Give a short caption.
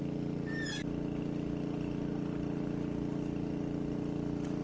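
Engine of the crane hoisting a basket of live fish, running steadily.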